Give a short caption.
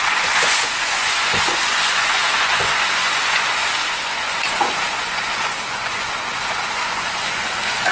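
Pumpkin shoots and long beans sizzling in a hot wok as they are tossed with two wooden spatulas, a steady hiss with scattered clicks and knocks of the spatulas against the pan.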